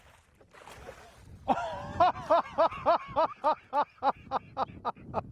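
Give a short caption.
Water splashing as a large walleye thrashes in a landing net at the side of the boat, over wind and water noise.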